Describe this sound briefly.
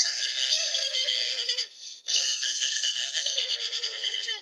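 High-pitched, squeaky voice-like sounds in five bursts, each gliding down in pitch.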